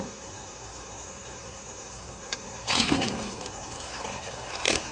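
Electra Pal 12-volt electric trolling motor running in reverse with its propeller submerged in a tub, churning the water, over a low steady motor hum. Brief louder surges of churning about three seconds in and again near the end.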